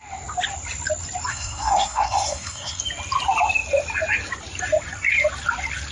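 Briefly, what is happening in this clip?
Shallow spring water trickling and gurgling over gravel and stones, with many small irregular plinks. The sound is faint.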